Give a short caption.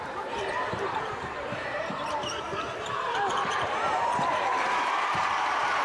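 Game sound in a basketball gym: a basketball dribbled on the hardwood floor, sneakers squeaking, and the crowd's and players' voices.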